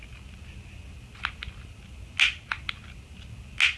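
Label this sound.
igniter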